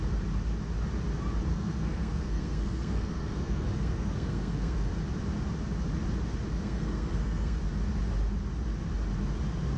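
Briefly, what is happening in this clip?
A train running, heard from inside the driver's cab: a steady low rumble.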